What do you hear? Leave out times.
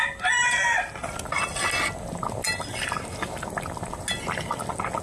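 A rooster crows.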